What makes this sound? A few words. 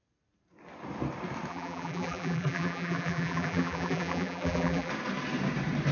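model train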